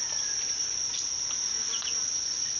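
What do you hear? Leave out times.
Insects such as crickets shrilling in a steady, unbroken high-pitched chorus, with scattered faint ticks.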